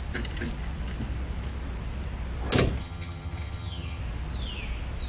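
A single sharp knock about three seconds in, against the aluminum jon boat, over a steady high-pitched insect drone. A few short falling whistles come near the end.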